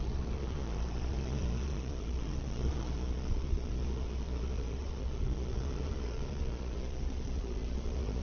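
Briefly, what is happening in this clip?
2015 Subaru Outback's 2.5-litre flat-four engine running steadily as the car drives through soft beach sand with traction control on, its tyres churning in the sand.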